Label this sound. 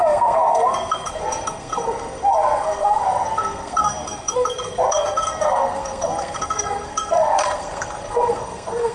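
dog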